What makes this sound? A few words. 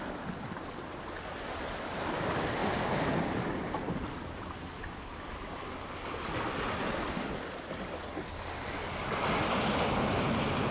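ocean waves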